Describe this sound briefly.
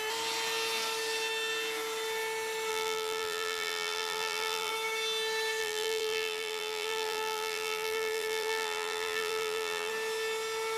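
Router in a router table running at a steady high-pitched whine while a roundover bit cuts a rounded edge on a curved walnut frame fed past it by hand.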